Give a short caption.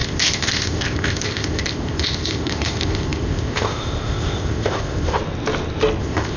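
Crinkling of a plastic seasoning packet as it is shaken over instant spicy ramen noodles, a dense run of sharp crackles.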